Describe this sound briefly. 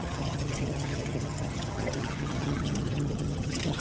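Steady outdoor wash of sea water and wind, with faint distant voices now and then.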